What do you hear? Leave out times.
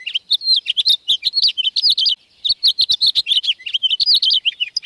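House finch singing: long, rapid warbling phrases of high notes, one after another with short pauses between them.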